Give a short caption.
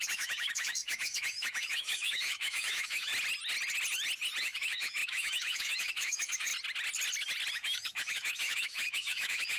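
Bird-lure recording of yellow-vented bulbuls (trucukan) calling: a loud, dense, unbroken chorus of rapid chattering calls, played to draw the birds in to a trap.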